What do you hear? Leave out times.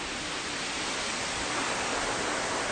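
Sea waves washing on a rocky shore: a steady rush of surf that fades in and swells and eases in three slow surges.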